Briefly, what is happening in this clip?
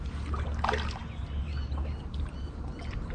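Hooked carp splashing at the surface close to the bank.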